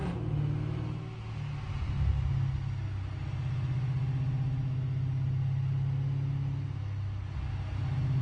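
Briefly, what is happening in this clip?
Mercedes-Benz C63 AMG's 6.2-litre V8 running through a full iPE valvetronic exhaust.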